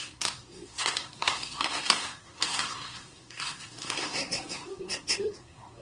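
Newspaper pages rustling and crinkling as a small child's hands smooth them flat and turn them: a string of short, soft rustles, several a second.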